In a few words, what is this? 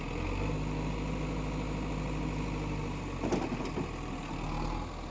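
backhoe loader engine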